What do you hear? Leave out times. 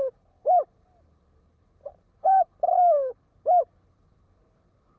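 Spotted dove cooing close to the microphone.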